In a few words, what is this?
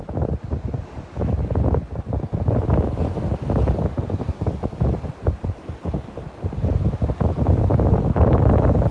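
surf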